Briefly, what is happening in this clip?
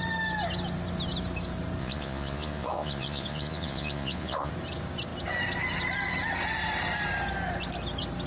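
Mother hen and her young chicks calling.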